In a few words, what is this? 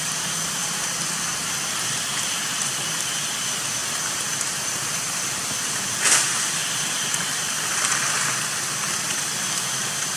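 ambience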